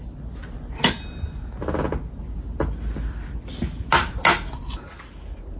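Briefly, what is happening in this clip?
Tableware clinking.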